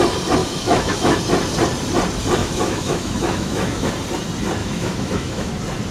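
Hunslet Austerity saddle-tank steam locomotive working a train at low speed. Its exhaust chuffs come at about three beats a second over the hiss of steam from the open cylinder drain cocks. The beats fade about three seconds in, leaving mostly steady hiss.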